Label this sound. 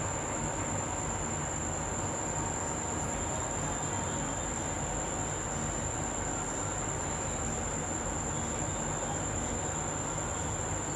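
hot air gun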